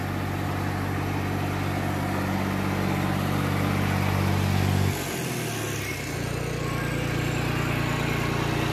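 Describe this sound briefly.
New Holland 5620 tractor's diesel engine running steadily.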